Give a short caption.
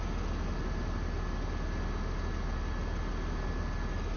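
Helicopter in cruising flight heard from inside the cabin: a steady, loud drone of rotor and engine, heaviest in the low end, with a thin steady whine above it.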